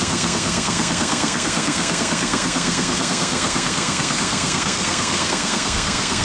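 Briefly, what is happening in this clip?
A stationary diesel engine running steadily, turning a belt pulley, with grain-handling machinery going.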